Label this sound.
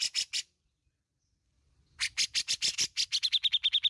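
bulbul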